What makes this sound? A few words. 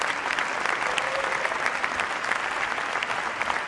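applause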